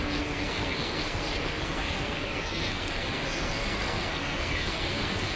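Steady background noise with no distinct events, and a faint humming tone that fades out about half a second in.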